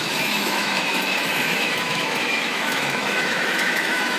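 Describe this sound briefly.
O gauge model train running on its track.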